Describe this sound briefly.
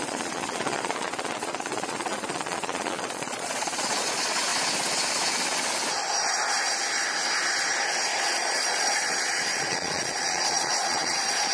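Rotor and turbine noise of an MH-60 helicopter, a loud steady roar as it comes in and hovers low over a carrier's flight deck.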